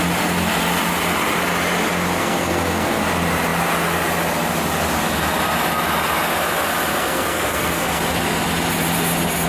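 GWR Networker Turbo diesel multiple unit running past through a station, its diesel engines giving a steady low hum under the rumble of wheels on the track. A run of sharp clicks comes in near the end.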